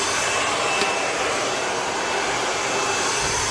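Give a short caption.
Silence.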